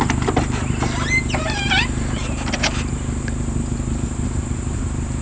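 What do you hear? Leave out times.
Steady low hum of an idling car engine.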